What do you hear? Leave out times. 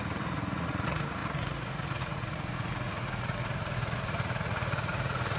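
Ruris 731K ACC power tiller engine running steadily under load while pulling a plough through soil.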